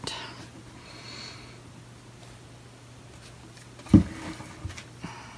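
Pencil drawing on a painted canvas on a tabletop: faint scratching and a few light ticks, with one louder thump about three and a half seconds in.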